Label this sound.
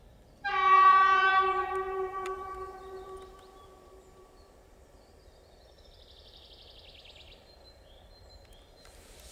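train horn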